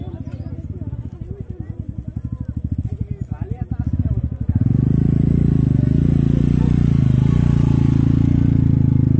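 A small engine thudding in quick, even firing pulses, with voices over it. About four and a half seconds in it turns into a louder, steady engine drone.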